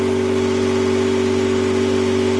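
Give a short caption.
Mercedes-AMG One's turbocharged 1.6-litre V6 idling steadily at a standstill, an even, unchanging drone.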